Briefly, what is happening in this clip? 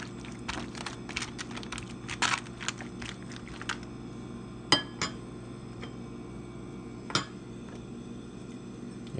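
Metal spoon scraping and clinking against a foil-lined pan and crinkling the foil while it mixes raw chicken pieces in sauce.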